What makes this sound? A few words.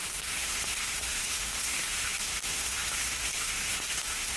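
stream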